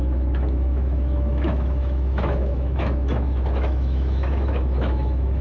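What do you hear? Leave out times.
Hitachi Zaxis 110 excavator heard from the cab: its diesel engine runs with a steady low drone as the arm and bucket work.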